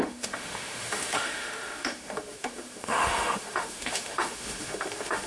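Irregular small metallic clicks and ticks as a lathe chuck is turned by hand and a threading die cuts a thread on a 12 mm bar, with a short scraping stretch about three seconds in.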